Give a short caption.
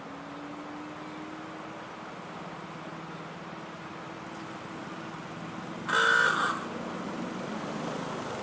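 Battery-electric 7¼-inch gauge miniature locomotives running on the track with a steady motor hum.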